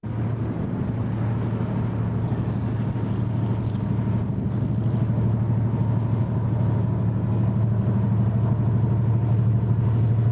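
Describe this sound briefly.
Irish Rail 071 Class diesel locomotive's EMD two-stroke V12 engine running under power as it hauls a train past.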